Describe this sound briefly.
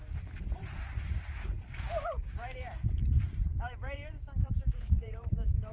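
Footsteps crunching down a snowfield, over a steady low rumble of wind on the microphone.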